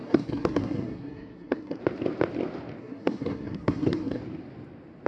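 Aerial firework shells bursting in a rapid, irregular string of sharp bangs over a continuous rumble. The bangs ease off briefly about four seconds in, then start again near the end.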